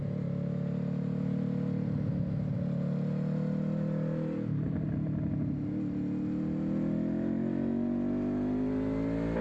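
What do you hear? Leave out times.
Honda VFR800F's V4 VTEC engine breathing through an SC Project slip-on exhaust, heard from the rider's seat while riding.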